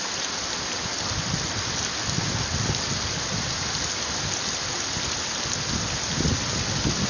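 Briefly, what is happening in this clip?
Heavy rain pouring and splashing on a wet road: a steady, even hiss.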